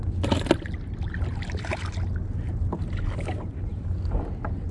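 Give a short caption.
Fishing tackle and kayak clicking and knocking as a fish is reeled up alongside and swung aboard.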